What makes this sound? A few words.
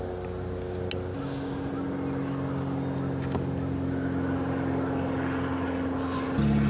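traffic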